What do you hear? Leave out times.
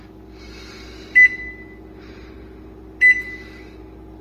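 Frigidaire over-the-range microwave's keypad beeping as the time is entered: four short, high beeps.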